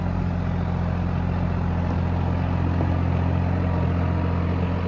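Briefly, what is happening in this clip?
John Deere compact tractor's diesel engine running steadily as the tractor drives past.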